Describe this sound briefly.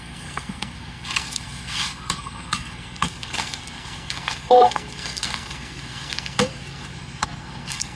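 Machete chopping and tapping at a pared young coconut on a wooden block: a series of separate sharp knocks, irregularly spaced.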